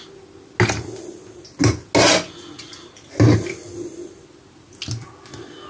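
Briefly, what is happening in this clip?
Irregular sharp clicks and light knocks of handling, as the plastic food tub and the phone are moved about.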